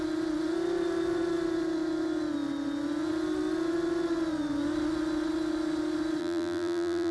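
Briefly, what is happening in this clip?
Brushless motors and propellers of a ZMR hexacopter in flight, picked up by its onboard camera.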